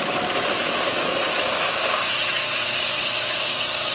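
Electric food processor running steadily, its motor and blade blending a thick pumpkin-and-silken-tofu pie filling.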